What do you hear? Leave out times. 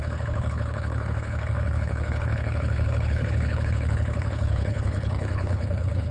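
Volvo Penta 2003 three-cylinder marine diesel running steadily at idle, with a few brief sharp sounds over it.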